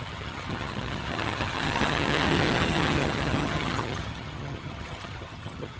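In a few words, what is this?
ocean waves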